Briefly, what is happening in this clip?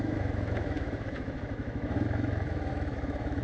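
Yamaha TT-R230's air-cooled single-cylinder four-stroke engine running under way on a dirt trail, heard from the rider's chest.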